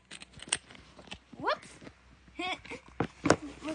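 A camera tipping over and being handled: a few scattered knocks and bumps, the loudest about three and a half seconds in, with short vocal exclamations in between.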